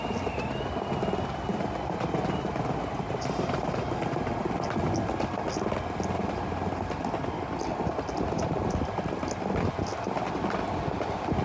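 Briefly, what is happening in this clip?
Electric skateboard rolling over a paver walkway: the wheels clack irregularly over the tile joints on a steady rolling rumble.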